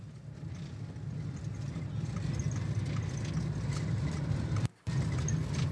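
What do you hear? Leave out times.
Steady low rumble of road and engine noise from a car driving along a highway.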